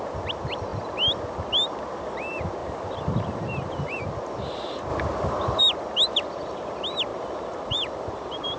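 A shepherd's whistle giving a string of short commands to a working sheepdog: sharp rising and arching notes about half a second apart, the loudest run coming a little before halfway through. Wind rumbles on the microphone underneath.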